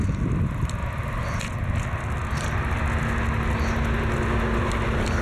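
Bicycle rolling along a rough trail surface: a steady rumble of tyres and wind on the microphone, with a few sharp clicks and rattles. A faint steady hum comes in about one and a half seconds in and runs on.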